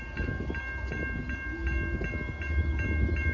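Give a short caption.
Railway level crossing warning bell ringing continuously with fast, even strikes, while the crossing lights flash.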